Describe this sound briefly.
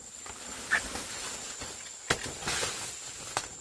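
Thick, juicy giant taro stalks and their big leaves being handled and bent down by hand.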